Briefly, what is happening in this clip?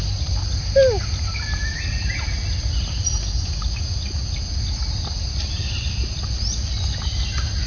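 Forest ambience: insects calling steadily at a high pitch over a low rumble, with faint high chirps.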